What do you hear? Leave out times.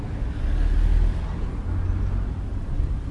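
Steady low rumble of road traffic heard from a moving car.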